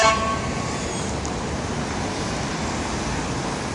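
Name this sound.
car horn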